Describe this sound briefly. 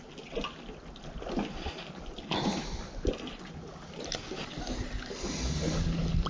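Water sloshing and lapping around a kayak, with scattered knocks and clicks from handling a spinning rod and reel, and a few brief bursts of splashing.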